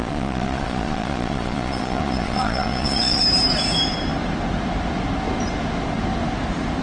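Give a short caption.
A steady train hum with a held mid tone from a regional electric multiple unit at the platform.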